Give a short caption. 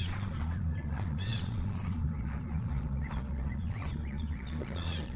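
Birds calling outdoors.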